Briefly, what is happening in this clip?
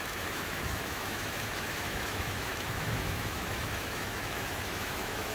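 Heavy rain falling steadily on pavement and parked cars, a constant even hiss.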